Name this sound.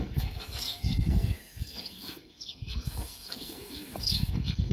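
birds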